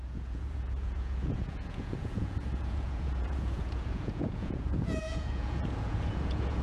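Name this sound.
diesel locomotive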